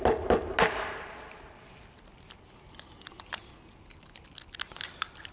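Clicks and knocks of a cup being set down and an egg being handled on a wooden table, the loudest a little under a second in. Near the end a few faint crackles as the eggshell is cracked by hand.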